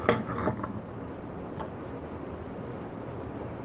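A ceramic mug set down on a hard surface: a few clinks in the first second, then a faint steady hiss.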